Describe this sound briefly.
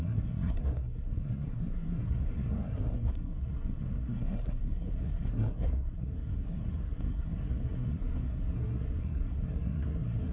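Steady low rumble of a road vehicle driving along a city road.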